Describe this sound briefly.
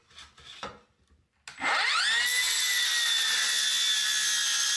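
Knocks and clatter as the steel tube and saw are handled into place.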